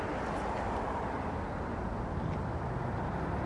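Steady outdoor background noise of road traffic, a low even rumble.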